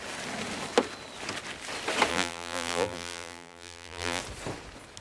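Docking-tent fabric rustling and scraping as it is pulled and fitted over a car's open tailgate, with a handful of sharp clicks and knocks from the handling.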